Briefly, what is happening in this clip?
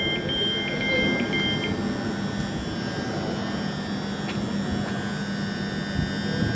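Class 379 Electrostar electric train drawing into the platform and coming to a stand.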